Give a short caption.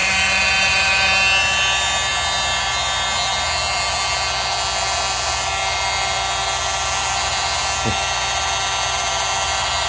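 Hair dryer running steadily with a small-motor whine, blowing wet acrylic pour paint outward across a tile to open it into a bloom.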